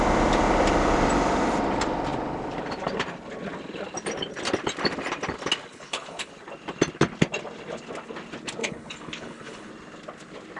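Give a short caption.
Workshop sounds from work on a steam locomotive's wheels and frames: scattered metal clanks and knocks.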